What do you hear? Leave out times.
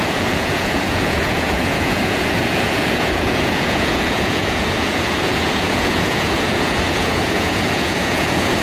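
Steady rumble of surf breaking on the beach mixed with wind buffeting the microphone, continuous and unchanging throughout.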